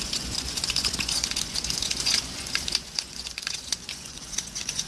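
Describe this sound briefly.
A thin stream of water pouring steadily from a spring's pipe spout and splashing onto wet rock.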